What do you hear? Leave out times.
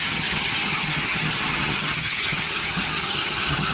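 Rental go-kart engine running at speed, its pitch rising and falling as it revs and eases off.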